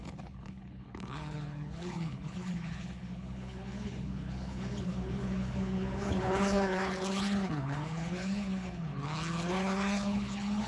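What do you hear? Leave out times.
A WRC Rally1 car's turbocharged engine driven hard through a roundabout, the revs rising and falling again and again as the driver works the throttle.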